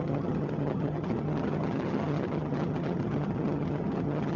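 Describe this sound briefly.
Loud, steady rush of wind buffeting the microphone of a camera carried on a moving motorcycle.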